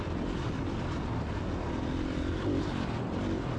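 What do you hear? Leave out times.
Dirt bike engine running steadily under load as the bike rides a rocky desert trail.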